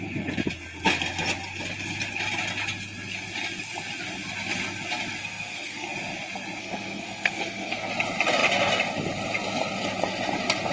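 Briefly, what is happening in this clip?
Komatsu GD555 motor grader's diesel engine running under load while its blade scrapes and pushes the dirt road surface, growing steadily louder as the machine approaches and passes close by.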